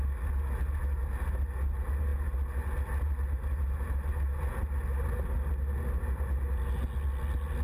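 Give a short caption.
Loud, steady wind buffeting on a handlebar-mounted camera's microphone as a road bike rolls along, a heavy low rumble with road and tyre noise mixed in.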